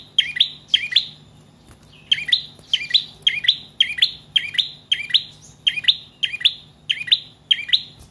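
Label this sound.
tailorbird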